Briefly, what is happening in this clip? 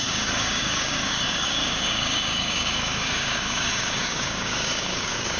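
Air ambulance helicopter running on the ground with its rotor turning: a steady turbine whine over the rotor's whir, holding an even level throughout.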